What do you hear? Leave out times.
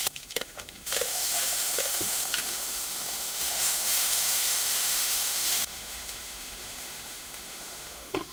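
Hot oil in a nonstick pan sizzling as a tempering of dal, dried red chillies and curry leaves fries, with scattered sharp clicks of stirring.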